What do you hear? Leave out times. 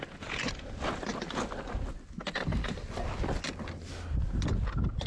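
Hiking boots crunching, scraping and knocking on rock in irregular steps, with a few dull low thumps mixed in.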